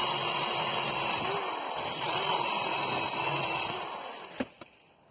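Corded electric drill boring through a metal bracket clamped in a vise, running at speed with a steady whine for about four seconds, then winding down. A few sharp knocks follow near the end.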